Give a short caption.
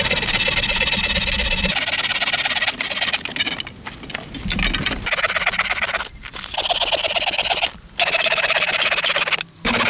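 Hand saw cutting through a wooden pole: quick, even back-and-forth strokes that break off abruptly several times and start again.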